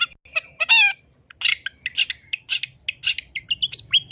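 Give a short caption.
Long-tailed shrike (cendet) singing hard: rapid runs of short, sharp, high notes and chattering trills, in long bursts with a few brief breaks.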